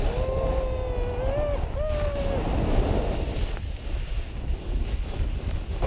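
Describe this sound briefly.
Wind buffeting the microphone of a pole-mounted action camera as a snowboarder rides down a snow slope.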